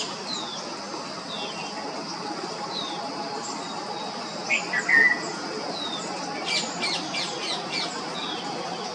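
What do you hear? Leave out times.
Red-whiskered bulbul calling.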